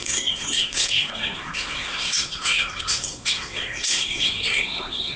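Hands pressing and patting a round of soft, buttered yeast dough flat on a stone countertop: a run of short wet smacks and squelches, with a few brief high squeaks.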